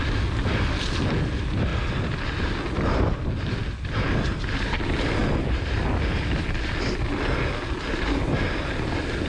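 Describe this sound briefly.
Wind rumbling on an action camera's microphone and tyres rolling over a dirt trail as a hardtail mountain bike descends at speed, with constant rattling and knocks from the bike over roots and bumps.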